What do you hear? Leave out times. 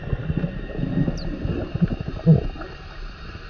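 Muffled underwater noise picked up by a submerged camera.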